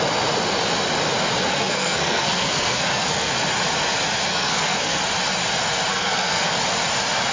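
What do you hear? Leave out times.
Pratt & Whitney PT6A-65R turboprop engines of a Shorts 360 running down after shutdown with the propellers feathered.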